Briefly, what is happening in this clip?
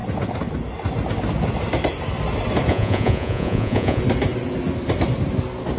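JR 115 series electric train passing close by, its wheels clattering over the rail joints.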